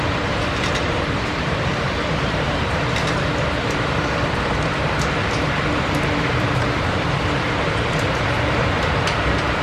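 Twin jet engines of a taxiing Boeing 767-300ER freighter running at taxi idle: a steady rushing noise with a steady low hum underneath.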